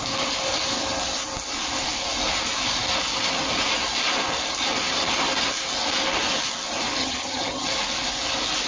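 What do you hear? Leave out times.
Stick (shielded metal arc) welding arc struck and held, crackling and sizzling steadily as a zigzag weave bead is run on flat steel plate, with a steady hum underneath.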